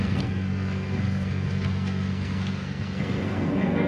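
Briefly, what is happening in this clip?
TYM T264 compact tractor's diesel engine running at a steady speed while it pulls a rear finish mower through grass.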